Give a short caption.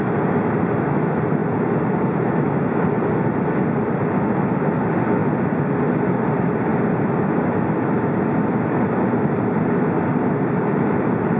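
Steady cabin noise of a Boeing 757 in flight: engine and airflow noise heard through the cabin wall.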